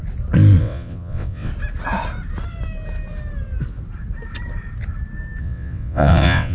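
Two short, loud throaty sounds from a man drinking water from a plastic bottle: the first about half a second in, dropping in pitch, and a louder one near the end, like gasps or burps after gulping. Between them, thin whistling bird calls and a faint, regular insect chirping.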